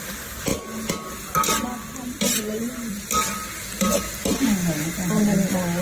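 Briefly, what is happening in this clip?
Diced pork stir-frying in oil in a metal wok: a steady sizzle, with a metal spatula repeatedly scraping and clacking against the wok as the meat is turned.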